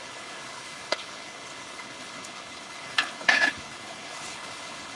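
A metal ladle knocking twice against a large metal cooking pot just after three seconds in, with a brief ring, and a single sharp click about a second in, over a faint steady hiss.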